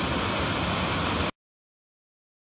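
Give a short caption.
Waterfall pouring over a rock ledge: a steady, even rush of falling water.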